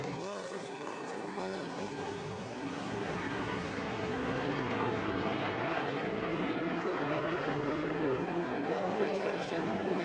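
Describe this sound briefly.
A pack of V8 race cars, winged supermodifieds and stock-bodied late models, running together in a heat race. The engine notes rise and fall in pitch in slow waves as the cars lap.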